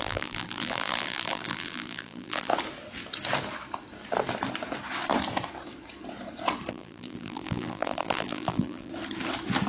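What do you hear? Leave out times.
Plastic courier mailer bag crinkling and rustling as it is handled and opened.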